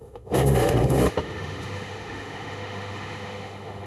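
Samsung WW90J5456FW front-loading washing machine mid-cycle. About half a second in there is a loud rushing burst lasting under a second, then the machine settles into a steady hum with a hiss.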